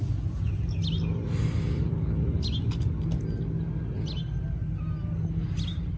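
Small birds chirping in short high calls, one every second or so, over a steady low rumble.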